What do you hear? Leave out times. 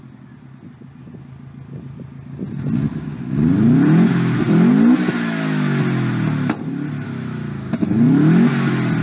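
Subaru Impreza's flat-four engine blipped repeatedly through a RaceBox aftermarket exhaust, each rev rising and falling back.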